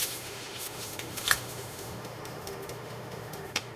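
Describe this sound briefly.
Tteokgalbi patties frying in oil in a stainless steel pan.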